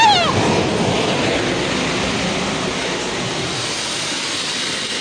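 A short high yell at the start, then the steady rushing rumble of a landslide of mud and water sliding down the hillside.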